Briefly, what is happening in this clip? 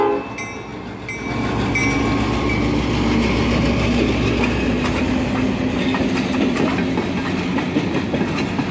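Nathan Airchime P5 five-chime air horn on an EMD GP38-2 diesel locomotive blowing several blasts.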